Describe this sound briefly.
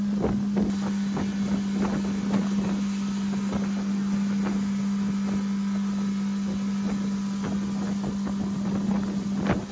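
Pontoon boat's motor running at a steady cruising hum, with wind buffeting the microphone.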